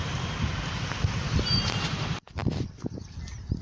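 Steady low outdoor rumble with no clear single source, cut off suddenly a little past halfway; after that it is quieter, with a few scattered clicks.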